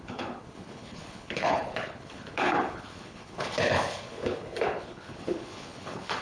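Kitchen clatter: about five separate knocks and clunks, a second or so apart, as the Thermomix simmering basket is lifted out of the mixing bowl with the spatula and the basket, spatula and a bowl are set down.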